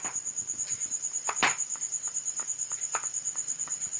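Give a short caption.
A cricket chirping in a steady, fast pulsing trill, with a few scattered clicks.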